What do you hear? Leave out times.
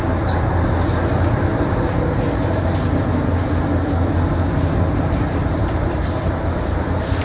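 Diesel engine idling, a steady low hum with no change in speed.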